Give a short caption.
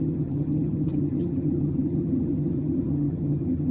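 Steady low drone of a Boeing 767-300ER cabin in flight: engine and airflow noise heard from a window seat over the wing.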